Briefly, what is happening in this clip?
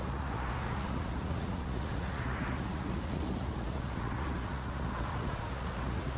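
Steady road and engine noise of a car driving, a continuous low rumble with hiss.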